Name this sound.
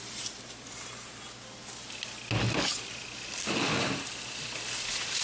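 plastic pitcher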